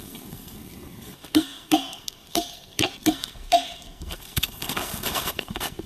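Wood being chopped: six sharp strikes over about two seconds, each with a short ringing note, starting about one and a half seconds in. A lighter irregular crackle of wood follows.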